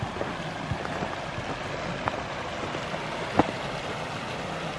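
Creek water running steadily over a concrete low-water ford partly dammed with rocks and sticks, with one light click about three and a half seconds in.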